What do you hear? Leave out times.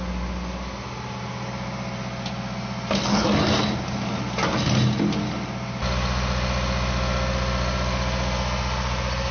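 Wheeled excavator's diesel engine running steadily while its bucket scrapes and handles earth and broken rubble.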